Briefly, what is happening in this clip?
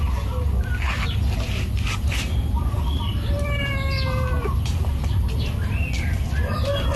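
Young cat meowing.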